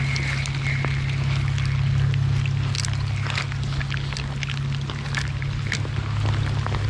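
Light rain on a creek: scattered, irregular drop ticks over a steady low rumble.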